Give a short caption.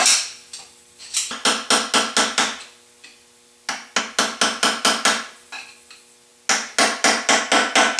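Hammer driving a steel rod against the reverse-threaded flywheel nut of a Zundapp R150S scooter engine to break it loose.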